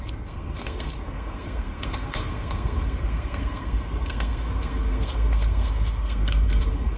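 Irregular small clicks and ticks of a Phillips screwdriver working out the battery screws of a laptop's plastic-and-metal chassis, with one sharper click about two seconds in.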